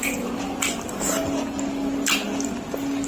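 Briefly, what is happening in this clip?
Close-miked eating by hand: wet squelching of fingers working rice and fish curry, with the sharp mouth clicks and smacks of chewing scattered throughout.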